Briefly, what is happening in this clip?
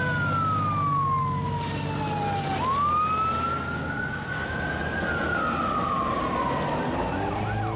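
Several fire engine sirens sounding together as the engines respond code 3, with overlapping wails that rise and fall.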